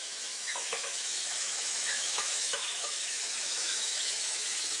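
Kitchen tap running water into a metal pot, a steady hiss, as leftover soap is rinsed out of the pot, with a few light knocks of the pot.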